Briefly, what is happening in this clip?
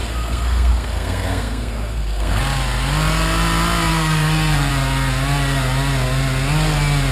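Engine running hard and revving up and down over and over.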